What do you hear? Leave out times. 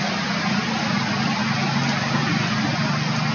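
A steady low engine hum over a constant hiss.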